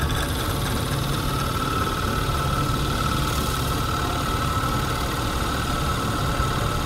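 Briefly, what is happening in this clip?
Milling machine running steadily while its large cutter bores a 2 1/4-inch center hole through a glued-up laminated wooden propeller blank. There is a constant whine over a steady machine noise.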